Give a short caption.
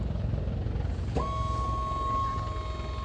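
Low steady rumble of aircraft engines running on an airport apron.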